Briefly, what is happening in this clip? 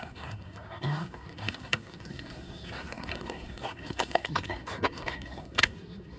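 An American bully dog panting while gnawing on a weathered wooden plank, with a run of sharp cracks and snaps as the wood splinters.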